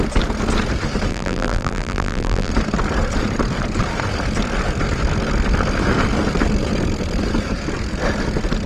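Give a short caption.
2021 Giant Reign Advanced Pro 29 mountain bike riding over slickrock and packed dirt: tyre rumble with frequent clicks, knocks and rattles from the bike.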